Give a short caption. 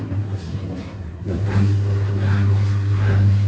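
Front-loading washing machines mid-wash.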